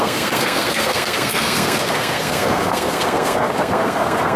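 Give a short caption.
Wind buffeting the microphone, a steady rough rushing with a few small clicks, over the fading rumble of an InterCity 225 express train running away down the line.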